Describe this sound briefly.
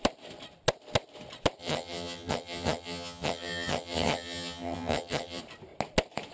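Handgun fired rapidly at close range in quick strings of shots, dozens in all, with brief pauses between strings.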